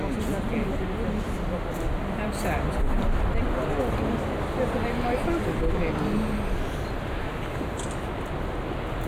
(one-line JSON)
{"title": "Câmara De Lobos - observation deck", "date": "2015-05-05 13:30:00", "description": "(binaural) tourists admiring the view and taking pictures on the observations deck. sounds of the crashing ways down the cliff many meters below.", "latitude": "32.66", "longitude": "-17.00", "altitude": "527", "timezone": "Atlantic/Madeira"}